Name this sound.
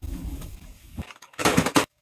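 vacuum cleaner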